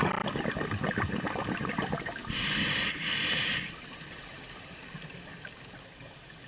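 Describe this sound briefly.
Scuba breathing heard underwater.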